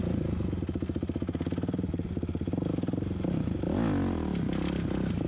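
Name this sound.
dirt bike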